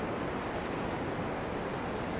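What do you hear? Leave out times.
Sea surf breaking and washing on a sandy beach, a steady rushing noise.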